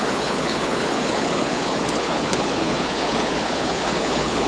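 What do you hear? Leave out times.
Steady outdoor ambience: an even, unchanging hiss with no distinct events.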